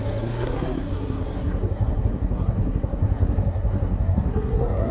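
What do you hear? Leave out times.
Motorcycle engine heard from the bike while riding through city traffic, likely a Kawasaki ER-5 parallel twin, revving up and down between gears several times.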